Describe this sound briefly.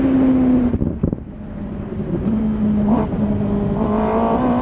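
Single-seater racing car's engine driven hard, heard from the car itself. The pitch climbs through the gears with sharp drops at each change.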